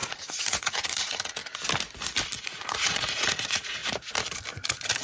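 Clear plastic packaging crinkling and rustling as it is handled, with many irregular sharp crackles.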